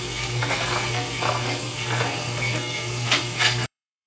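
Large wood lathe running with a big poplar blank turning on it: a steady low hum. A few sharp clicks come near the end, then the sound cuts off abruptly.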